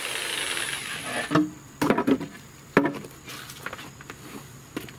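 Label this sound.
plywood board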